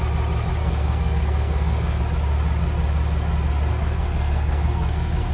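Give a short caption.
1963 Mercury Comet's inline-six engine idling steadily. It is heard first from the driver's seat, where the low hum is strongest.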